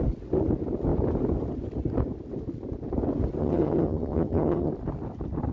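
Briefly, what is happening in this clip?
Wind buffeting a phone's microphone in gusts.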